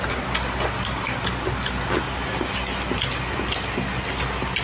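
Mukbang eating sounds: chewing and mouth clicks, with irregular sharp clicks a few times a second over a steady low hum.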